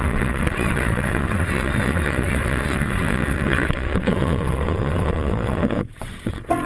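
A moving dogsled on a packed snow trail: a steady rush of noise from the runners gliding over snow, with wind on the microphone. The noise drops briefly about six seconds in.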